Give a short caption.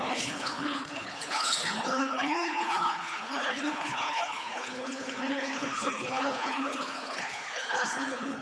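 A basketball being dribbled and bounced on a hard court, with voices talking and calling out over it throughout.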